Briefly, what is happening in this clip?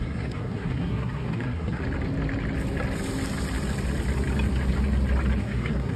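Steady low hum of an idling engine, with a few faint clinks of a steel ladle against steel pots.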